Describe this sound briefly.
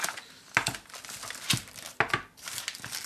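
Foil lids being peeled off plastic yogurt cups: repeated tearing and crinkling of the foil.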